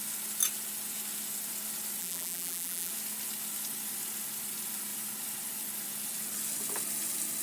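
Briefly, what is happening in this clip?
Steak sizzling in oil in a frying pan, steady throughout over a constant low hum.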